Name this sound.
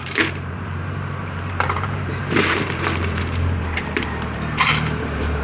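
cat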